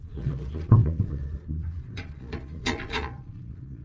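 Irregular metal clanks and knocks, the loudest about half a second in, as a Land Pride rotary cutter blade is worked back and forth on its blade bolt against the blade holder. The bolt is stuck and will not come out.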